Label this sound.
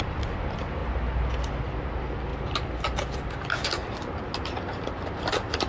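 clicks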